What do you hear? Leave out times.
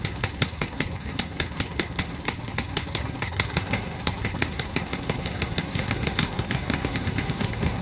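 Small motor of a homemade mini crawler tractor running with a rapid, even beat.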